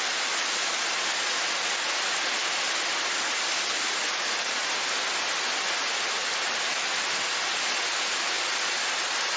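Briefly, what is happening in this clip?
Heavy rain pouring steadily and drumming on the road.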